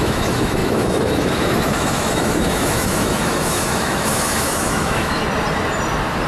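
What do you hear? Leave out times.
NSW TrainLink Xplorer diesel railcar set running along the platform road with a steady rumble of engines and wheels on the rails.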